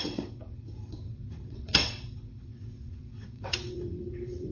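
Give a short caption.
Sharp clicks and clinks of metal tweezers and a circuit board being handled on a workbench.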